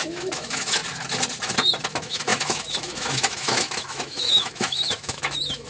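Domestic pigeons scuffling on the loft floor, a rapid irregular run of wing flaps and feather rustles, with a few short high chirps from about two seconds in.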